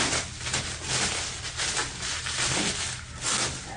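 Plastic wrapping crinkling and rustling as a packed item is handled, in a series of short irregular bursts, the loudest about three and a half seconds in.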